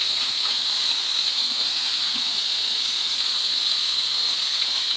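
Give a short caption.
Steady hiss of rain falling through the forest.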